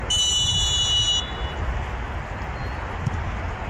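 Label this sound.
whistle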